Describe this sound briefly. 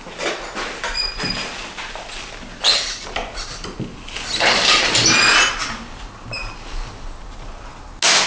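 Handling sounds from measuring out a plywood sheet: a tape measure drawn out and moved across the plywood, with a run of scraping, rustling bursts.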